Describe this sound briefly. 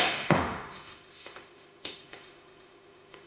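Irregular knocks, taps and short scrapes as a Parky floorboard and hand tools are handled, laid down and worked on a hard floor while the board is fitted into place.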